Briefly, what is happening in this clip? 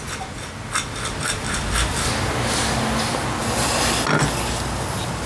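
Metal tools and starter-motor parts clinking and scraping against each other, a handful of sharp metallic clinks over a steady low hum.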